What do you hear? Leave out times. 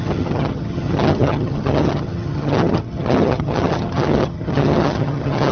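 Albatross speedboat's Coventry Climax engine with twin Weber carburettors running at speed, a steady drone under heavy wind on the microphone and the hull slapping and spraying through chop.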